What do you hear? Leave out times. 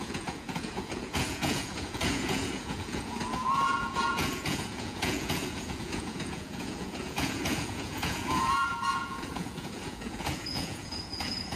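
New York City subway trains rolling past.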